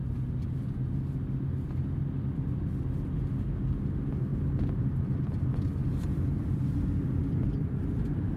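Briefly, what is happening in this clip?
Car driving, heard from inside the cabin: a steady low rumble of engine and tyres on the road, with a few brief knocks.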